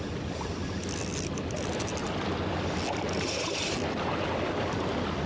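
Sea water washing and foaming against the rocks of a breakwater, with wind on the microphone, and two short hissing surges, about a second and about two and a half seconds in.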